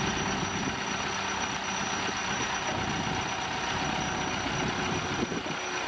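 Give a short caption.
JCB backhoe loader's diesel engine running steadily while the backhoe arm lifts a water main pipe.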